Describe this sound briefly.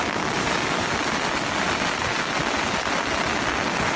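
Ocean surf breaking and washing up the beach as a steady rushing noise.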